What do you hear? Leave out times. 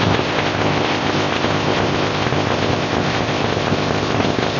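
A steady crackling hiss, like rain on a surface, over a low steady hum.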